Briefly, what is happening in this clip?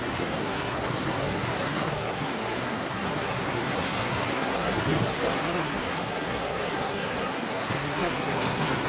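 Steady rush of breaking waves and choppy water in a rough ocean inlet, with a low hum underneath that comes and goes.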